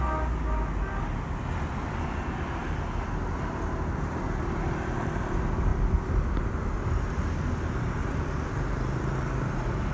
Soundscapes > Urban
Giao Thông Trước Cổng Khu Công Nhiêp Bình Hòa - Trafic sound - 2026.01.11 08:19
Trafic sound front of Khu Công Nghiệp Bình Hòa. Record use iPhone 7 Plus smart phone 2026.01.11 08:19.